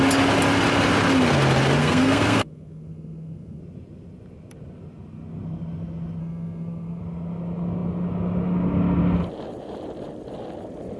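2011 Ford F-150 SVT Raptor's V8 engine running hard close-up, with rushing wind; its pitch dips and rises again about a second in. After a sudden cut about two seconds in, the truck is heard from a distance, its engine note steady and growing louder, before another cut to a quieter stretch near the end.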